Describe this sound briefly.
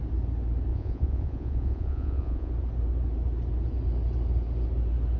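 Tokyo Metro 05 series electric commuter train heard from inside the carriage as it pulls away and gathers speed.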